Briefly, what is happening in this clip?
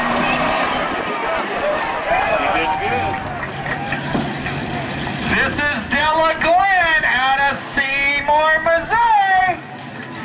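Lifted mud trucks' engines running hard as they plough through a mud pit, mixed with a crowd's unintelligible shouting and talk.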